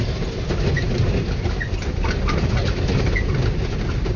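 Small tourist train running steadily, heard from aboard the carriage as a continuous low rumble, with light clicks and a few short, high chirps over it.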